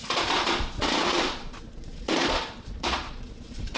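Flat glass decorative marbles (vase-filler gems) poured from a mesh bag into a clear acrylic box already holding a layer of them, clattering in about five short bursts.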